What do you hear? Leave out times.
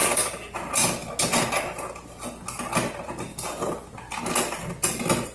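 Irregular light metallic clicks and rattles as an MC armoured-cable connector is worked into a steel junction box by hand.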